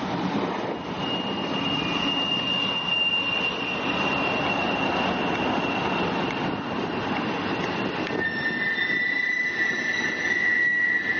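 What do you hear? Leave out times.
Double-stack intermodal container train rolling past: a steady rumble of steel wheels on rail.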